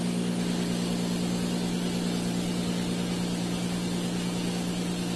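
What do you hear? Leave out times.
Cotton candy machine running: its motor and spinner head hum steadily as it spins out sugar floss.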